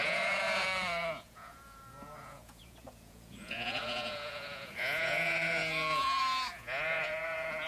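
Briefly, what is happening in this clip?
Sheep in a flock bleating over and over, about eight quavering calls from several animals, some higher and some lower in pitch, now and then overlapping.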